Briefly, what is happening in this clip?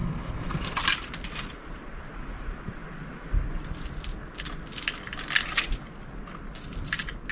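Metal chain links clinking and jangling against rock in short irregular bursts, a fixed handhold chain being pulled on during a scramble, with dull knocks and scuffs of climbing.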